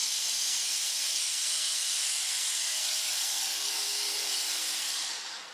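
Steady, loud rush of air hissing from the vacuum membrane press, fading away near the end.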